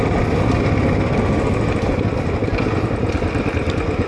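Royal Enfield Classic 500's single-cylinder engine running at low speed as the motorcycle rolls down a rough dirt track, a steady run of low engine pulses that ease off slightly about two seconds in.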